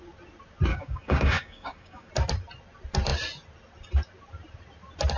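Computer mouse and keyboard clicks, faint and separate, roughly one a second.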